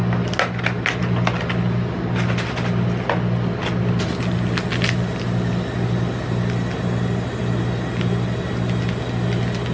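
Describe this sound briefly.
Steady low hum of a rolled-ice-cream machine's cold-plate refrigeration unit running. Over it come several short clusters of crisp crackling clicks from a cardboard snack box being handled and opened.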